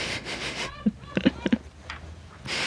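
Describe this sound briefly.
Hissing, strained breaths in and out.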